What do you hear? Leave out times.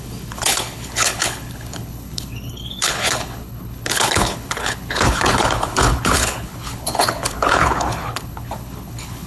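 Irregular plastic clicks, taps and knocks as a capuchin monkey handles and picks at a hard black plastic case.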